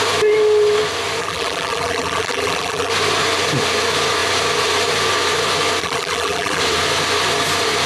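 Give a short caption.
Magic Bullet personal blender running steadily and loudly, churning frozen chicken chunks and fruit with almond milk into a shake.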